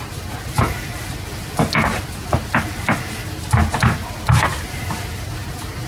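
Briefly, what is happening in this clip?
Short taps and clicks, some with a light thump, as a wooden-handled tool works the thick top of raw cold-process soap in a wooden mold.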